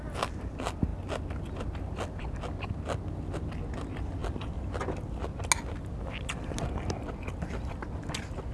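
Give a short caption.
A person eating close to the microphone: chewing with many short, sharp crunches and mouth clicks, the crunch of fresh raw vegetables.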